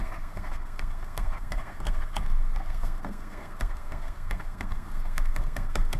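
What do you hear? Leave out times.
Many quick, faint clicks of a pen stylus tapping dots onto a drawing tablet, over a low steady hum.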